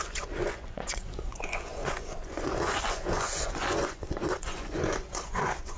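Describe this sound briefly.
Close-miked crunching and chewing of crushed frozen ice, bite after bite with dense crackling that goes on without pause.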